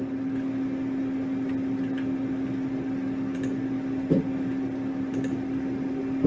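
A couple of faint computer mouse clicks, about two seconds apart, with a few fainter ticks, over a steady low electrical hum.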